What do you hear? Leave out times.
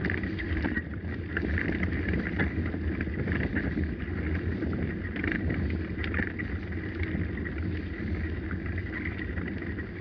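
Mountain bike rolling over a dirt and gravel track: a steady rumble of tyres on the ground with many small rattles and knocks from the bike, and wind buffeting the microphone.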